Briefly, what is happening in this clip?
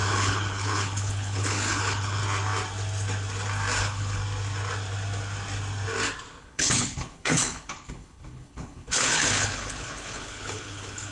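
Electric citrus juicer running, its motor humming steadily while an orange half is pressed onto the spinning reamer.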